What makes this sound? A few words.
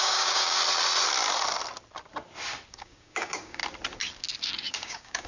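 electric ratchet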